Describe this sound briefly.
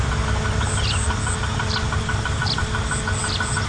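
Open-field ambience.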